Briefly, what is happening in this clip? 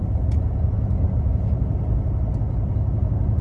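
Semi-truck engine and road noise heard from inside the cab while driving on a snow-covered highway.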